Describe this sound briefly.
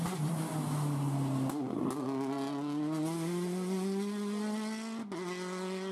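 Citroën rally car's engine passing close, its pitch dropping as it slows for a bend.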